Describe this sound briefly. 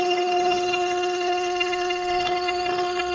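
High-speed spindle of a five-axis CNC router running with a steady, unchanging high whine as it mills curved bent-wood parts.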